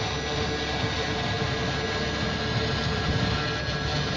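CNC router spindle running at speed as its thin bit mills a block of polystyrene foam. It makes a steady, even machine noise with a constant hum-like tone and no breaks.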